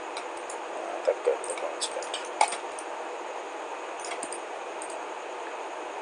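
Computer mouse clicking: a scattering of faint, sharp clicks over a steady hiss, bunched together about two seconds in and again past the four-second mark.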